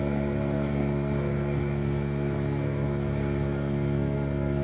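Speedboat engine running steadily at a constant speed, a loud, even drone with no change in pitch.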